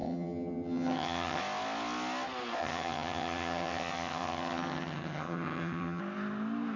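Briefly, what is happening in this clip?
Toyota AE86's 4A-GE four-cylinder engine revving up and down hard during drift runs.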